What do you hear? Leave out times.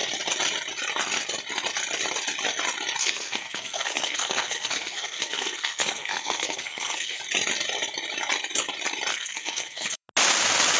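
Heavy rain falling steadily, a dense patter of many small crackling drop hits.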